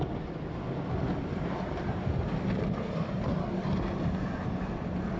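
Center-console outboard boat running at full speed through choppy water: a steady engine hum under the rush of hull spray and waves, with wind buffeting the microphone.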